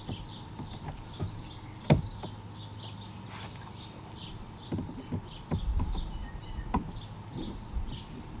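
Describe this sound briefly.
A few sharp clicks and knocks as plastic push-pin clips are worked loose from the underside of a car's front bumper, with faint birds chirping throughout.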